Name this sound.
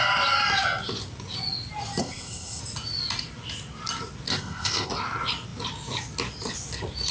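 rooster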